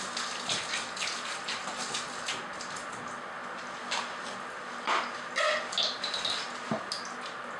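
Hands squishing and kneading raw ground-beef meatloaf mix in a bowl, a run of small wet squelches. A little past halfway come two sharp clicks, the loudest sounds here, followed by a few lighter ticks.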